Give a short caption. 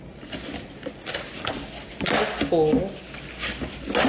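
Paper books handled on a tabletop: light page flicks and rustles.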